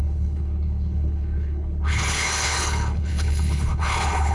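Steady low hum of a car idling, heard inside the cabin. From about two seconds in, a man blows out several hard puffs of breath through pursed lips, sweltering in the heat.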